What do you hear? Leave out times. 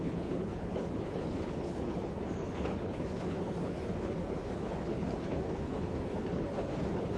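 Long metro escalator running, a steady loud mechanical rumble from its steps and drive.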